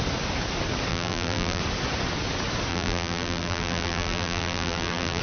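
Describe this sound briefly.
Steady rushing noise with no distinct events.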